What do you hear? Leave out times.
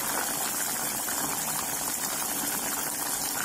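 Coconut milk with string beans boiling in a pot.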